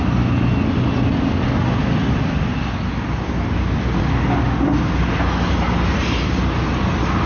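Diesel engines of heavy construction machinery running steadily, a low even drone, with a short knock about five seconds in.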